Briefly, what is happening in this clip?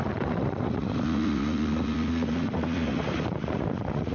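Benelli TRK 502 X parallel-twin engine running while riding, with wind buffeting the microphone.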